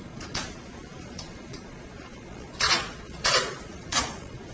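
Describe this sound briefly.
Staple gun firing staples through pool-table cloth into the wooden backing.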